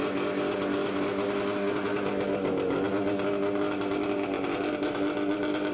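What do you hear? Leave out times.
A 1998 Ski-Doo MXZ 500 snowmobile's two-stroke engine, cold-started for the season on stale fuel, running loudly at a fast idle.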